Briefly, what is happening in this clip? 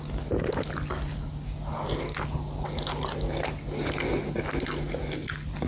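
Close-miked chewing and biting of meat-and-rice stuffed green peppers, with wet mouth clicks and smacks throughout and a few louder moments. A steady low hum runs underneath.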